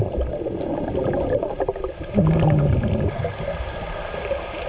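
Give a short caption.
Diver breathing through a regulator underwater: bubbling exhalations and low groans that fall in pitch, several times, over a steady hum.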